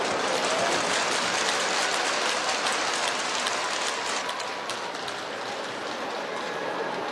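Crowd noise in an ice arena: a steady, echoing wash of many voices talking at once, with no single voice standing out.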